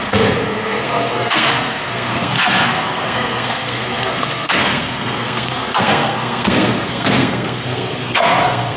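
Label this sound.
plastic film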